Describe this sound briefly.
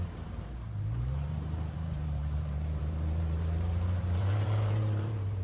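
Off-road vehicle's engine working over rough ground, its low note rising and falling with the throttle.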